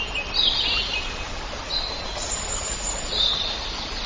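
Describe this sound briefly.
Outdoor nature ambience: several songbirds chirping and trilling in short high phrases all through, over a steady background hiss.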